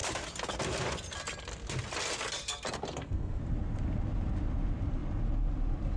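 Clattering and crackling of plastic and metal junk being shoved into a pickup truck bed, with sharp clicks, for about three seconds. It cuts off suddenly to a steady low rumble of the truck running, heard from inside the cab.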